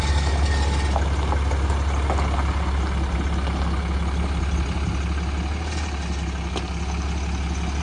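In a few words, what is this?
truck engine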